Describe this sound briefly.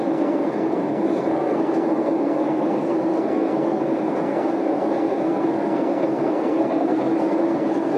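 Boeing 767-300 airliner cabin noise in flight, heard from a rear seat: a steady drone of jet engines and airflow with a constant low hum, unchanging throughout.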